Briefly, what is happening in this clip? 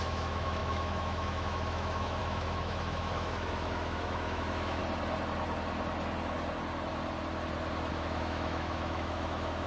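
Tractor-driven wheat thresher running steadily under load, together with the Fiat 640 tractor's diesel engine driving it, making a constant low hum and mechanical drone as grain and chaff pour out.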